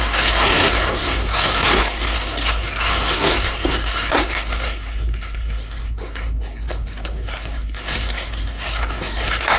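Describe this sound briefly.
Bubble-plastic packaging crinkling and rustling as it is handled and pulled off a board, with a few sharp crackles along the way.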